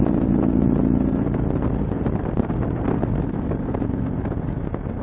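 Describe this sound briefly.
Touring motorcycle's engine running at a steady cruise, heard from the rider's seat with wind rush on the microphone.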